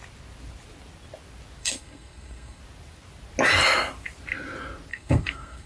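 Screwdriver turning the worm screw of a jubilee clip on a rubber propane hose, giving a few faint sharp clicks, with a louder short rush of noise a little past halfway.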